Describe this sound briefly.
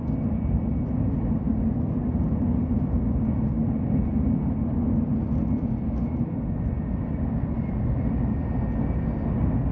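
Shinkansen Hikari bullet train running at speed, heard from inside the passenger car: a steady low rumble and rush with a faint steady high tone above it.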